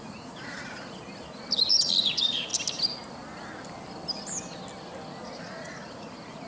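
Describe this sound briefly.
Common whitethroat singing: short bursts of quick, high warbling notes.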